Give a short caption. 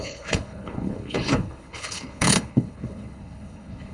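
A car engine idling, heard from inside the cabin, with clicks, knocks and rustling of things being handled.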